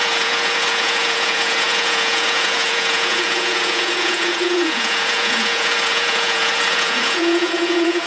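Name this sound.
metal lathe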